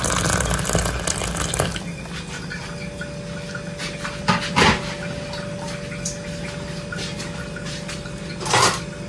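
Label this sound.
pouring liquid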